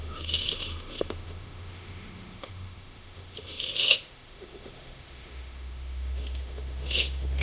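Hand-lampworked glass pieces tumbling and falling inside a kaleidoscope's object chamber as it is turned. Several brief clusters of light clinking and rattling, the loudest about four seconds in, over a low steady hum.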